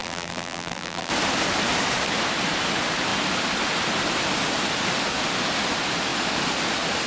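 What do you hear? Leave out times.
Small mountain creek rushing steadily over rocks in white-water cascades.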